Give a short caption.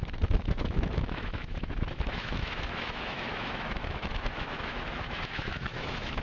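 Wind buffeting the microphone: a loud, continuous rough rushing that swells and eases.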